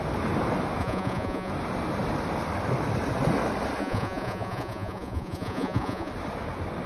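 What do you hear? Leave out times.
Small sea waves breaking and washing up over a fine-sand beach: a steady hiss of surf.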